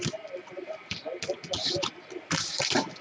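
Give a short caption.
Foil trading-card pack wrapper crinkling as it is handled and opened.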